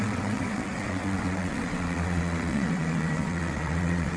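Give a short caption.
Class 165/166 Turbo diesel multiple unit departing.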